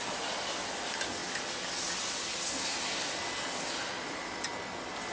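Steady hiss of background noise with a faint high steady tone through the middle, and a few light clicks as hands touch the metal terminal box and terminal links of a vacuum pump motor.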